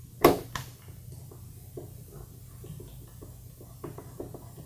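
Phillips screwdriver turning a screw out of a plastic Power Wheels engine cover: a sharp click about half a second in, then a run of faint, evenly spaced clicks, about three a second, as the screw turns.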